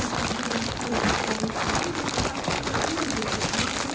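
Plastic postal mailer bag crinkling and rustling as it is pulled open by hand, with the loudest crackle about a second in.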